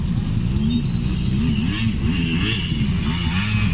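Dirt bike engine revving up and down over and over as it rides the jumps of a motocross track.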